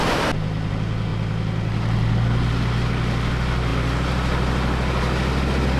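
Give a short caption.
Four-wheel-drive utes driving slowly through a shallow muddy water crossing: water splashing and washing around the tyres over the running engines.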